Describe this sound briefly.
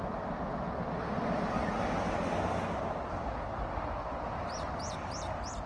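Steady hum of expressway traffic, tyres and engines blended into one even noise.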